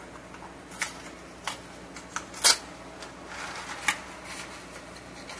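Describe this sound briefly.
A cardboard box of dry spaghetti being handled: scattered light taps and clicks.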